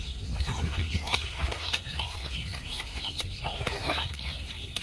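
Many short squeaks and sharp clicks from gulsha tengra catfish caught in a monofilament gill net, with the fish flapping in the mesh, over a steady low rumble.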